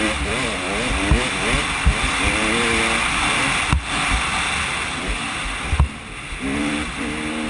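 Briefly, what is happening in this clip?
Motocross bike engine revving hard as the rider accelerates, pitch rising and dropping with each gear change, with wind rushing over the helmet-mounted microphone.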